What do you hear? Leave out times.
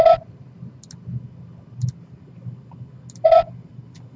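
Computer mouse clicks.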